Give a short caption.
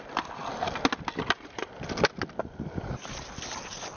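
Skateboard wheels rolling on concrete.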